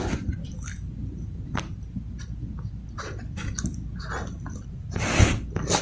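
A dog nosing and mouthing at a footlong sandwich roll: faint scattered mouth clicks and soft rustles, the loudest about five seconds in.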